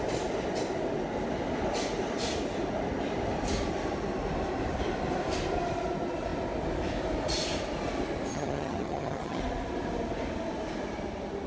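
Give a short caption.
R68 subway train approaching through the tunnel and running into the station.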